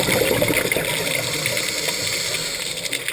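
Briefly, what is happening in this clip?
A scuba diver breathing through a regulator underwater.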